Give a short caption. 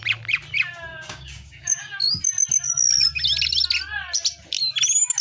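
A caged male jongkangan (a small brown babbler-type songbird) singing: a fast, varied string of sharp chirps, up-and-down whistles and quick trills, with hardly a break.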